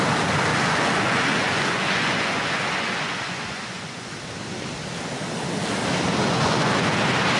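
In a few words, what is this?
waves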